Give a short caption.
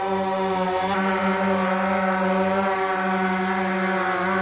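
Quadcopter drone hovering, its propellers and motors giving a steady, loud buzz whose pitch wavers slightly.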